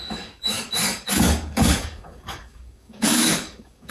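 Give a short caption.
Power drill with a Phillips bit driving screws through a blind's mounting bracket into painted wood paneling. It runs in a dozen or so short trigger pulls, each a brief whine that rises and falls.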